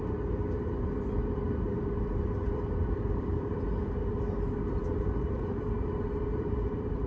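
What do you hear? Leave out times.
Boeing 737 MAX 8's CFM LEAP-1B jet engines heard from inside the cabin, running steadily at idle.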